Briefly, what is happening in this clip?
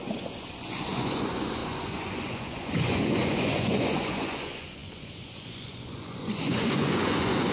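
Small Black Sea waves breaking and washing up a sandy shore.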